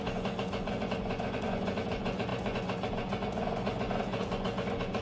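Freshly rebuilt Yamaha RXT 135 single-cylinder two-stroke engine running steadily at idle. The engine itself is quiet, and the exhaust is noisy because the exhaust pipe has a hole in it.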